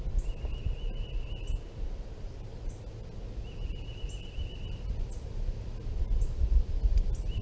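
Outdoor ambience with a low rumble of wind on the microphone, and a bird trilling in the background three times, each trill a little over a second long, with short high chips in between. Scattered sharp clicks come from the male northern cardinal cracking seeds on the feeder right by the microphone.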